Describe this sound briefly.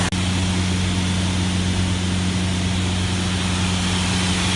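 Single-engine Cessna's engine and propeller droning steadily at cruise, heard inside the cabin: a deep, even hum with a higher note above it.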